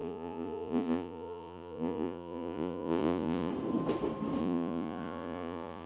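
Nagoya Municipal Subway N3000-series train running, heard from inside the car: the traction motor whine rises slowly in pitch as the train gathers speed. Over the rumble, the wheels knock on rail joints several times at uneven intervals.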